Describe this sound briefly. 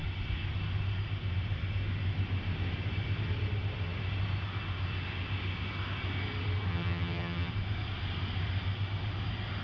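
Rolls-Royce RB211 turbofans of a Boeing 747-400 running at close range.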